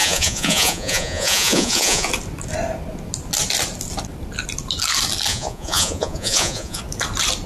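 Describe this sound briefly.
A person eating close to the microphone: crunchy bites and chewing of raw vegetables and rice noodles. The crunches come in scattered clusters with quieter gaps between.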